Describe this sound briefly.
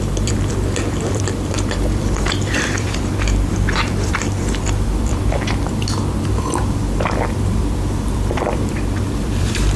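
Chewing a mouthful of fast-food tortilla wrap close to the microphone: a run of small wet mouth clicks and light crunches, a few of them louder.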